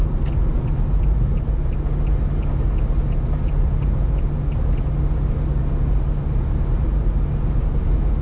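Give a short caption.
Steady drone of a car travelling at highway speed, heard from inside the cabin: tyre and road noise over a low engine hum.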